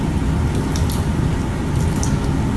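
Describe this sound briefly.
A steady low background rumble of room noise.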